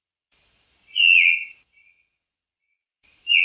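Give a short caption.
Tufted titmouse calling.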